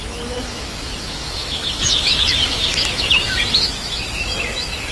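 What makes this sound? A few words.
birds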